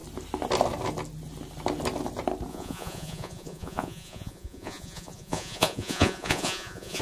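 Halved lovi-lovi fruits tipped into a non-stick pan of thick pickle masala and stirred with a wooden spatula: scraping and a scatter of sharp knocks and clicks of the spatula against the pan, over a low steady hum.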